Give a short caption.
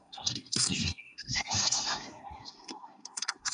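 Irregular clicks mixed with patches of rustling noise, heard through a video-call microphone: typical of keyboard or mouse handling and movement near a participant's mic.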